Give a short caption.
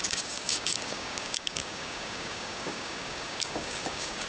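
Handling noise from a camera being picked up and moved over bedding: fabric rustling with irregular sharp clicks and knocks, in two clusters with a lull between them.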